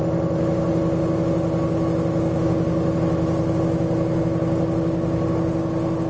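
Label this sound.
diesel locomotive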